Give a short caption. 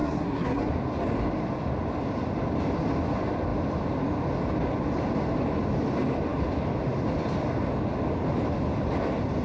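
Metro train running at speed through a tunnel, heard from inside the car: a steady, loud rumble with a few clicks of wheels over rail joints.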